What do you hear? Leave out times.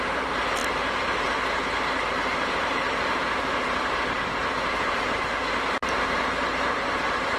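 DD51 diesel-hydraulic locomotive idling steadily at a standstill, its twin V12 diesel engines giving a constant hum.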